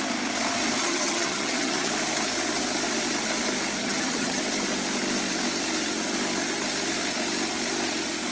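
Toro 60V cordless power shovel running steadily, its brushless electric motor spinning the rotor as it is pushed through heavy, slushy snow and throws it aside.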